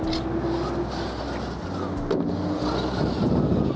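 Steady low rumble of a motor vehicle engine running, with a sharp knock right at the end.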